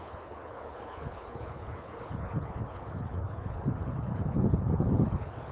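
Wind buffeting the microphone outdoors: irregular low rumbling gusts that build from about two seconds in and are strongest near the end, over a steady hiss.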